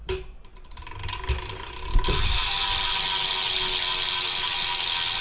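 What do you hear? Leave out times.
BMX rear hub freewheeling, its pawls clicking as the wheel spins.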